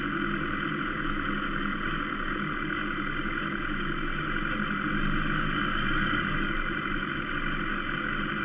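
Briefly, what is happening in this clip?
Sport motorcycle engine running at low revs while riding slowly.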